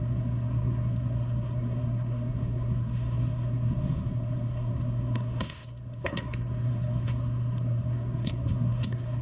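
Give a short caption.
Light metallic clicks and taps from a steel yarn needle and aluminium crochet hook being handled and laid down on a table.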